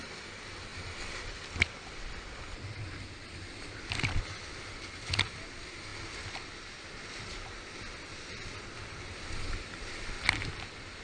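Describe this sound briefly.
Rushing grade III–IV high-volume whitewater around a kayak, heard from a camera on the boater, with frequent splashes and knocks as waves break over the boat and the paddle bites.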